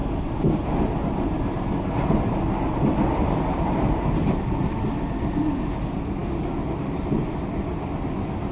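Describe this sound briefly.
Kawasaki–CRRC Qingdao Sifang C151A metro train running between stations, heard from inside the carriage: a steady rumble of wheels on rail, with occasional sharp clicks.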